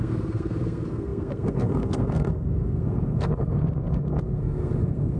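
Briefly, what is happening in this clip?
Motorcycle engine running steadily with a low, even drone.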